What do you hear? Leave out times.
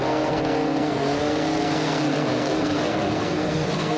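A demolition derby car's engine revved hard and held at high revs.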